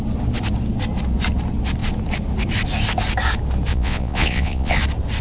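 Hands rolling a piece of homemade modelling clay into a thin strip on a notebook's paper cover: faint, irregular rubbing and light scratchy strokes over a low steady hum.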